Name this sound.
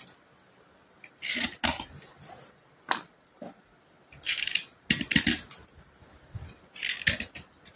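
slate pencil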